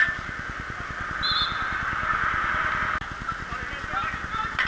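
Field hockey play on artificial turf: a sharp crack of a stick hitting the ball just after the start and another near the end, over distant calls and shouts from the players.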